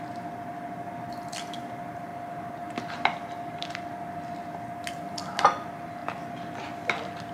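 Thick congee being ladled from a ceramic pot into a bowl with a plastic ladle: soft wet squelches and a scattering of light knocks of the ladle against the pot, the loudest about five seconds in. A steady faint hum runs underneath.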